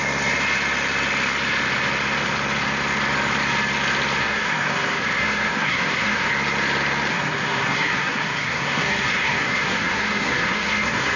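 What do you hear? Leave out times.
Lamtrac LTR6125 tracked carrier's engine running steadily at working revs, driving its Denis Cimaf 180D forestry mulcher head as it grinds into brush and small trees.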